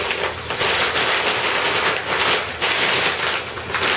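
Gray plastic mailer bag crinkling and rustling as it is pulled open and handled, a loud dense crackle that surges and eases unevenly.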